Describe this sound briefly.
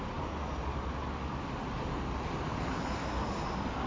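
Steady city street traffic: the continuous noise of cars and other vehicles running along a busy avenue, heavy in the low end.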